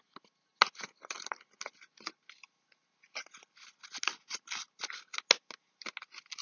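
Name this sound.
paper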